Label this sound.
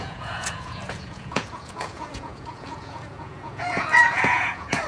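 rooster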